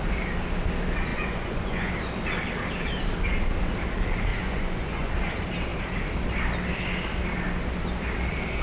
north from Funchal, levada towards Monte - frogs 1
lots of big frogs croaking in a stream a few meters below in a stream.